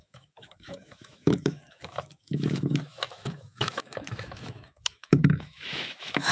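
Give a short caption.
Irregular knocks, scrapes and rustling, as of things being handled.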